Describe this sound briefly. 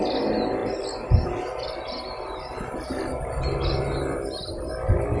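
Rustling of the phone rubbing against a jacket as it is handled.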